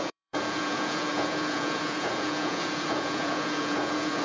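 Stationary engines running in an engine hall: a steady mechanical hum with a constant low tone. The sound cuts out for a moment just after the start.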